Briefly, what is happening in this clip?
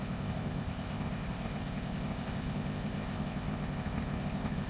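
Engine-driven circular sawmill running with a steady drone.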